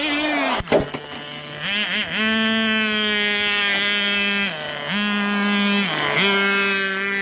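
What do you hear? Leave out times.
Small nitro glow engine of a Tamiya TNS-B radio-controlled car running at high revs, its pitch dipping briefly and coming back several times.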